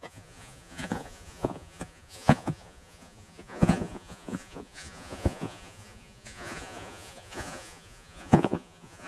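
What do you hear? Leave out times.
Metal shovel scraping and scooping through heaps of soda foam on sandy ground: irregular scrapes, soft crunches and knocks.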